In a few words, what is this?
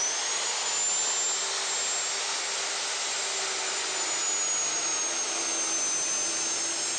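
cutoff saw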